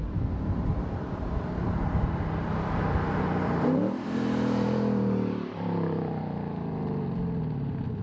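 Lexus RC F's V8 through a Fi Exhaust valvetronic catback, accelerating hard in a flyby. The note climbs as the car approaches, breaks briefly twice as it goes by, then falls away as the car drives off.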